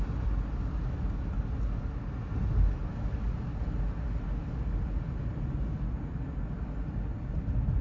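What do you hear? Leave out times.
A car driving on a city road: a steady low rumble of tyres and engine, with a few brief thumps over bumps in the road surface.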